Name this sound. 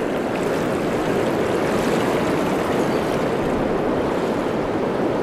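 water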